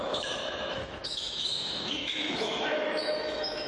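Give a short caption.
Basketball game on a hardwood court in a sports hall: sneakers squeaking sharply on the floor and the ball bouncing, with players calling out, all echoing in the hall.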